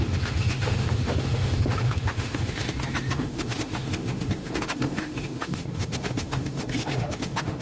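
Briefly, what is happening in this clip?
Steel trowel scraping and tapping as wet cement mortar is scooped off a board and a bucket and pressed onto a cement column: many short scrapes and clicks.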